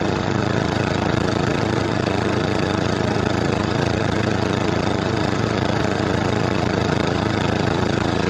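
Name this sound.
lawn mower engine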